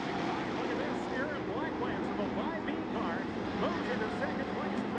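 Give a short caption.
A field of WISSOTA Street Stock cars racing on a dirt oval, their engines running hard together in one steady, loud din.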